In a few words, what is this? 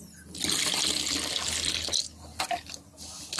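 pouring milk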